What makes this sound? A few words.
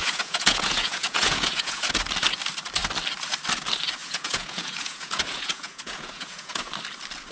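footsteps in snow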